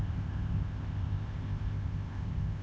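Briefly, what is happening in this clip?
CrossCountry Voyager diesel multiple unit moving through the station, its underfloor diesel engines giving a steady low drone that swells and eases a little.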